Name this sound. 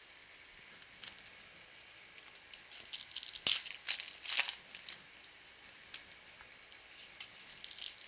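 card pack wrapper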